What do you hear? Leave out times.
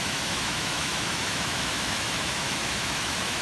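Water pouring over a curved concrete dam spillway and falling into the river below: a steady, unchanging rush.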